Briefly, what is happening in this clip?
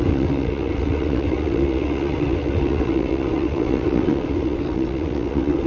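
Electric commuter train heard from inside the carriage, running steadily at speed: a constant hum and rumble from the wheels and traction motors.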